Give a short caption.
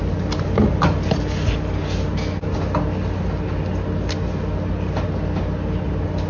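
Soft clicks and scrapes of a metal spoon and gloved hands filling halved jalapeño peppers with cream cheese.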